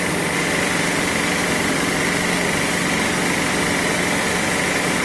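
Electric-motor-driven drum of a puffed-rice (muri) roasting machine running steadily: a continuous machine hum with a constant high whine over it.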